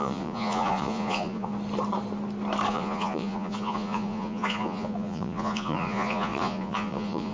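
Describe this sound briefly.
Close-up eating sounds: biting and chewing mouthfuls of McDonald's poutine, with small wet clicks and smacks, over a steady low hum.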